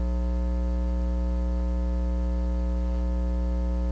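Steady electrical mains hum with a faint buzz on the sound feed, unchanging, with no other sound over it.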